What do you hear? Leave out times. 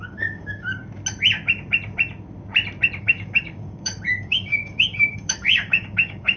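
Cockatiel singing: runs of rapid chattering notes broken by whistled rising and falling glides.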